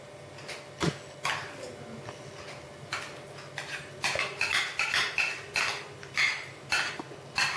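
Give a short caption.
Metal spoon scraping and clinking against a ceramic dish while scooping thick custard out onto a cake base.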